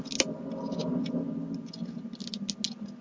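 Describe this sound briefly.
Scattered clicks, taps and scraping of the plastic housing and parts of a Panasonic RC-70 clock radio being handled during disassembly, over a steady low hum.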